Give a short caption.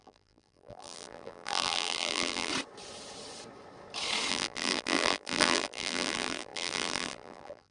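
Bowl gouge shearing very fine shavings off a green fruit-wood bowl spinning on a lathe, in a light finishing cut. It makes a hissing shave in several passes.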